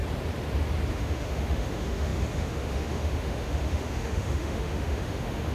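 Steady rushing of running water, with a small bird's quick, high chirps from about a second in until near the end.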